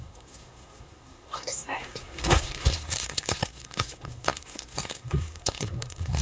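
Bearded dragon chewing a crunchy food item close up to a microphone (ASMR style): a quick run of crackling crunches starting about one and a half seconds in and lasting some five seconds, with one last crunch near the end.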